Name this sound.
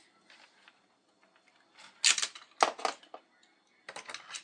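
plastic toys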